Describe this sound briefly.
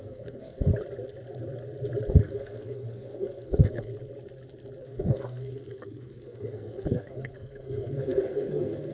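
Muffled underwater sound of rising air bubbles gurgling.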